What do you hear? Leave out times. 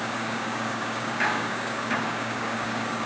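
Steady mechanical hum with a low drone.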